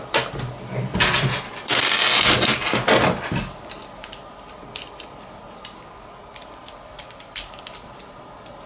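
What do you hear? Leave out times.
K'nex plastic rods and connectors clicking and clattering as they are handled and snapped together.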